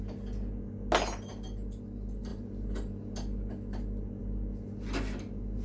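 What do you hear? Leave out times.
Metal clinks and knocks of steel cutlery being handled and set in a bench vise.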